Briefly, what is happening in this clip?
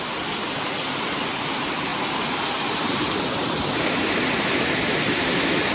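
A waterfall cascades down a rock face into a shallow stream, making a steady rush of water.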